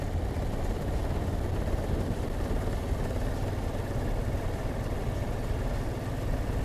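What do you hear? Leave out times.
Motorcycle running steadily on the road, its engine hum mixed with wind and road noise.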